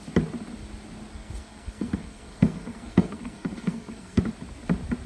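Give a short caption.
Wild apples being dropped one at a time into a plastic bucket.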